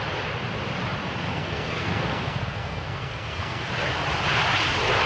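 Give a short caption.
Jet engines of a Ryanair Boeing 737 airliner running loud as it moves along the runway.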